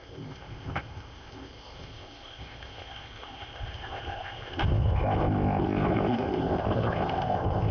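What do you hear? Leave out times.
Scuba exhalation bubbles heard underwater: long gurgling rushes.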